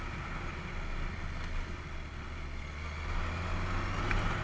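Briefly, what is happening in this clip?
Motorcycle engine running under wind and road noise on a helmet-mounted camera while riding.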